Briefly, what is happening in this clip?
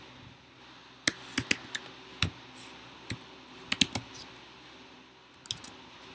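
Computer keyboard keystrokes, typed in short irregular bursts of a few clicks with pauses between them.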